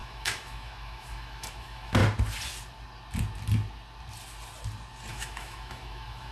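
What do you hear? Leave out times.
Tarot cards being handled and shuffled: scattered light clicks and taps, about seven of them at irregular intervals.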